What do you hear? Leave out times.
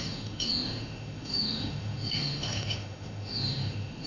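Metal knife and fork clinking and scraping on a ceramic plate while cutting an omelette, with a few sharp clinks.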